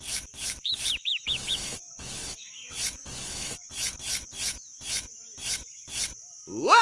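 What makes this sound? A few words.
trowel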